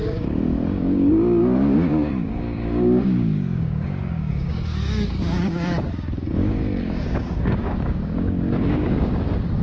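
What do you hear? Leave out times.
Dirt bike engine at full race pace, the revs climbing and falling again and again as the rider accelerates, shifts and backs off.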